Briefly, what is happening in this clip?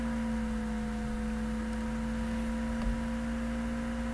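Steady low background hum with a constant pitch and fainter higher overtones, over a light hiss.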